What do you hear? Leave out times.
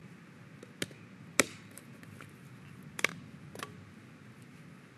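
Hatchet splitting a Japanese cedar (sugi) log on a chopping stump into kindling.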